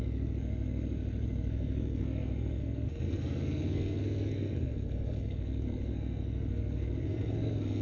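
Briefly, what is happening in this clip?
Aprilia Tuono V4 1100 RR's V4 engine running under way at town speeds. Its pitch climbs several times and drops back each time as the bike pulls away and shifts up through the gears.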